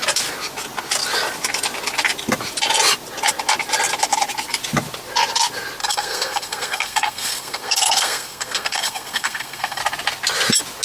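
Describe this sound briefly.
Irregular clicks, taps and light clatter of small screws and plastic parts as a Miele S2111 vacuum cleaner's motor housing is put back together by hand, with a screwdriver now and then.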